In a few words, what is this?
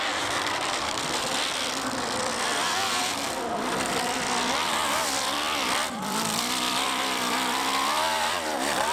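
dirt bike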